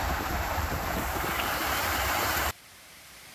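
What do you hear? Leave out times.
Small mountain stream rushing over mossy boulders.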